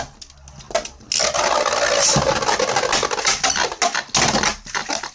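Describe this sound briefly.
Two Beyblade Burst spinning tops, Rock Dragon D5 and Ogre O5, battling in a plastic stadium.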